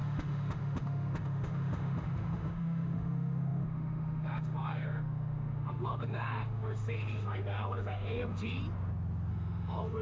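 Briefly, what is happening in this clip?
Steady low exhaust drone of a 2013 Scion FR-S's flat-four engine at highway cruise, heard from inside the cabin, with scattered light ticks and knocks.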